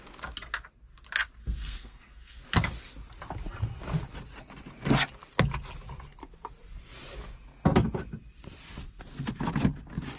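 Knocks, clicks and rattles of a plastic interior panel being unscrewed and worked loose in a tractor cab, with irregular short thuds and scraping.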